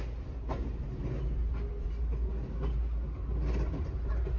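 A vintage railroad passenger coach rolling along the track: a steady low rumble, with a few sharp clacks from the wheels and running gear at uneven intervals.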